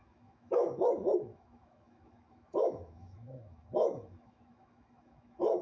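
Dog barking: a quick run of three barks, then three single barks spaced a second or more apart.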